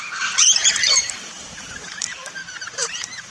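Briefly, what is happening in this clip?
A feeding flock of parrots, mostly rainbow lorikeets with crimson rosellas and king parrots among them, calling over and over in short shrill calls and chatter.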